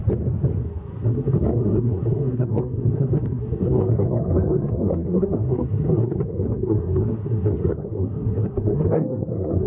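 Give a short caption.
Wind buffeting the microphone: a steady, gusty rumble that rises and falls in strength.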